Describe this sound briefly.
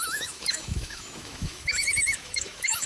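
African wild dogs twittering: high-pitched, warbling squeaks in several quick bursts, the chatter of a pack jostling over food.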